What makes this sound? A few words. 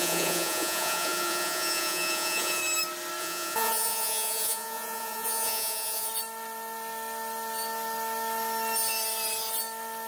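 table saw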